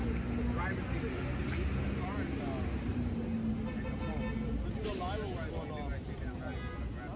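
Street ambience: people talking in the background over the steady low rumble of city traffic and idling vehicles.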